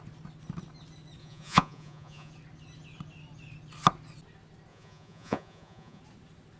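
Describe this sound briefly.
Large kitchen knife cutting through peeled potatoes and striking a thick round wooden chopping board.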